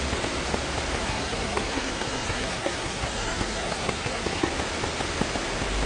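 Steady hiss of background noise, with a few faint clicks.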